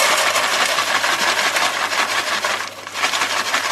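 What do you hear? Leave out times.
Dry rolled oats poured from a carton into an empty non-stick saucepan.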